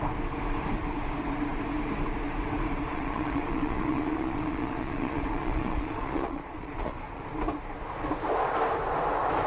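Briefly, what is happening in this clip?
Steel wheels of a passenger train's last coach running along the rails at speed, heard from the rear of the train, with clicks as the wheels cross rail joints.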